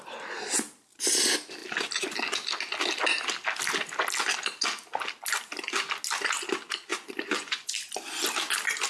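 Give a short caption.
Spoon stirring thick curry into rice: quick wet squelching and scraping in long runs, broken by a few short pauses.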